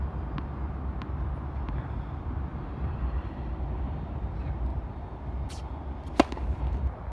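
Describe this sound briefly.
Tennis racket striking the ball on a serve.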